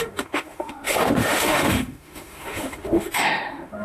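A metal snake hook probing a woodpile: a few sharp knocks in the first half-second as it strikes the loose wooden planks, then scraping and rattling among the boards and sheet metal.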